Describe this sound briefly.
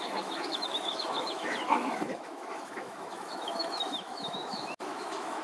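Birds chirping in quick runs of high notes over a steady outdoor background hiss.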